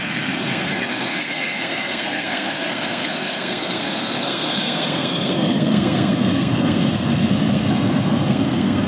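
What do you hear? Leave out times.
Boeing 707 tanker's four Pratt & Whitney JT3D turbofans at high power on the takeoff roll, the roar growing steadily louder as the jet approaches.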